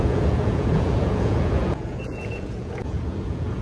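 Steady rumbling ambience of a busy Elizabeth line station entrance and escalator. It steps down slightly in level about two seconds in.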